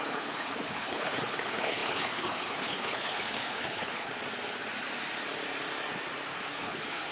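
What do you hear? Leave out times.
Jet engines of a Boeing 737-type twin-turbofan airliner running as it rolls slowly along the runway: a steady, even rushing noise.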